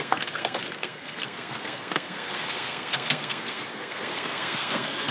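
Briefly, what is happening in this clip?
Steady rushing of a mountain stream.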